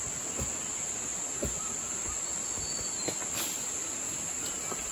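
Steady high-pitched insect chorus in woodland, a continuous shrill buzz. A few faint soft knocks come through now and then.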